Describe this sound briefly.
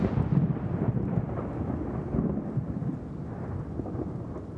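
A thunderclap.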